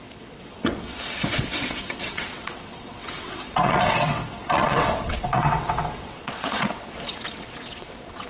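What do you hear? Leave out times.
A metal fork stirring curry-seasoned raw chicken pieces in a plastic container.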